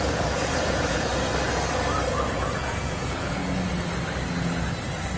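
Sawmill band saw running steadily while boards are fed through it and sawn, a continuous machine noise with a low hum. A lower tone comes and goes in the second half.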